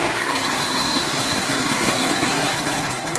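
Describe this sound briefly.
A small engine running steadily amid road traffic noise.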